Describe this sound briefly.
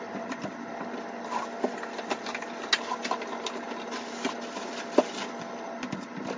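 Groceries being put away into a freezer: frequent small knocks, clicks and rustles of packages over a steady hum.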